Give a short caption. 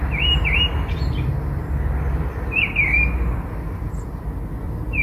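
Small birds chirping.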